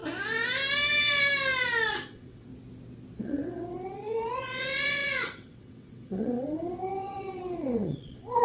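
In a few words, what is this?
cat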